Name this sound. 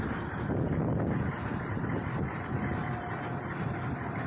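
diesel engine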